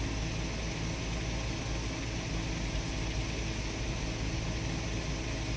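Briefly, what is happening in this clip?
A steady low mechanical drone with a hum and no breaks or changes, like a nearby engine or machine running at idle.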